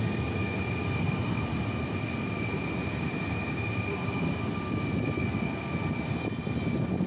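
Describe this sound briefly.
Comboios de Portugal double-deck electric commuter train running past on the track, a steady rumble of wheels on rails. A thin high whine comes and goes through much of it.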